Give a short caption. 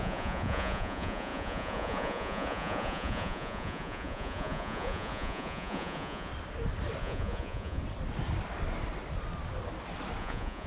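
Wind buffeting the microphone over the steady wash of lake water along the shore.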